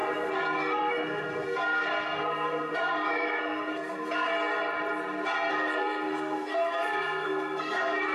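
Church bells ringing loudly, struck again about once a second so the ringing is renewed in an even rhythm, then cutting off abruptly near the end.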